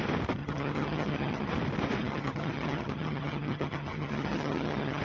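Strong storm wind blowing across the microphone in uneven gusts, a rough, continuous rush of noise.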